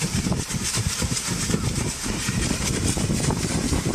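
A large tuna thrashing at the surface of shallow water, throwing up heavy, continuous splashing with a rough, rumbling churn.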